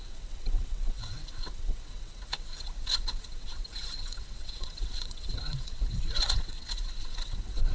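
Water splashing as a hooked fish is hauled up on a trotline and scooped into a landing net at the side of a boat, with scattered knocks against the hull; the loudest splash comes a little past the middle.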